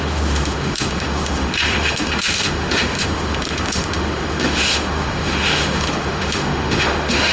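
Small plastic speedcube pieces of a magnetic Meilong 4x4 clicking and scraping as they are handled and slid into place on the partly rebuilt cube: scattered light clicks, the sharpest about a second in.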